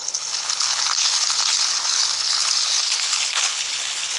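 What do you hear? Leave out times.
Sliced bitter melon stir-fried in hot oil in a wok.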